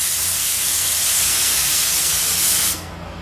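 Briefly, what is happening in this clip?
Husky gravity-fed spray gun hissing as compressed air at 40 PSI atomises paint.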